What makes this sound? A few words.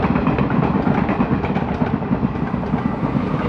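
train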